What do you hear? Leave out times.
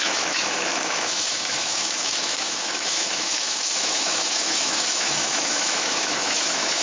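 Julienned carrots dropped into hot oil in a nonstick pan, sizzling steadily as a spatula stirs them. The sizzle starts suddenly.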